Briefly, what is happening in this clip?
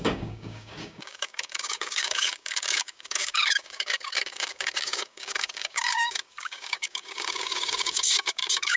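Stiff foam insulation panels and plastic screws rubbing and creaking against each other as they are worked by hand into line.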